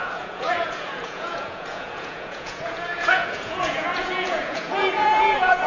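Shouting voices from ringside during a Muay Thai clinch, loudest near the end, mixed with several dull thuds of knees, strikes and bare feet on the ring canvas.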